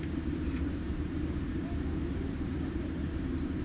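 Steady low rumble inside a Boeing 787-9 airliner's cabin on the ground just before takeoff: engine and air-system noise heard from the seats.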